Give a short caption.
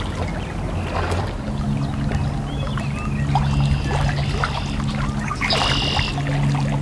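Large carp spawning in shallow reedy water, thrashing at the surface: continuous sloshing and splashing with many small splats.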